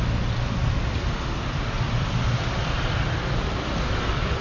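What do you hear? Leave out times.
Busy city street traffic passing close by: motorcycle and car engines running past on a wet road, with a horn sounding now and then.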